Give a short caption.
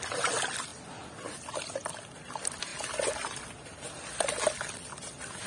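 Hands squeezing and crumbling a water-soaked gritty block in a plastic tub of muddy water: wet crumbling and sloshing, with crumbs and water dribbling back into the tub at irregular moments.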